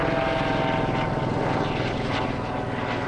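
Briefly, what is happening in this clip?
Helicopter flying overhead: a steady drone of engine and rotor that drops slightly in pitch and fades a little as it moves away.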